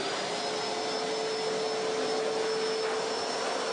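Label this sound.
vacuum cleaner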